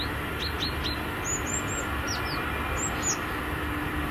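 Small songbirds calling: short, high whistled notes, some sliding down and some sliding up, coming in little runs of two or three, over a low steady background noise.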